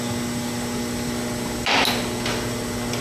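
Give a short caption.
Steady low electrical hum.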